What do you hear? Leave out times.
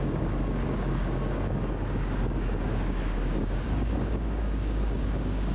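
Wind noise buffeting the microphone of a car-mounted GoPro Hero 5 while the car drives, a loud steady rumble with road noise beneath.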